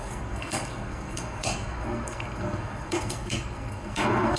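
Wooden stick poking down inside glass mason jars packed with roasted green peppers and water to free trapped air bubbles: a scattering of light clicks as the stick taps the glass. Near the end there is a louder stretch of soft rustling noise.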